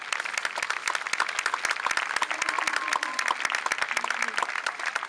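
Crowd applauding, with sharp claps close by, swelling up just after the start and thinning out near the end. A few voices are heard under the clapping.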